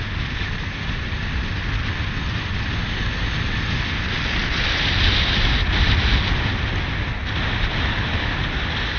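Steady road noise of a car on the move: tyre rumble with wind noise on the camera microphone, growing a little louder about halfway through.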